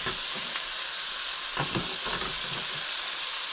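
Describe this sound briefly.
Pieces of seasoned oxtail frying in hot oil in a pot.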